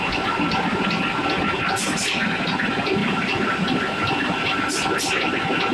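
Machinery running with an even, rhythmic ticking and a steady whine, broken by two pairs of short hisses, about two seconds in and again around four and a half seconds in.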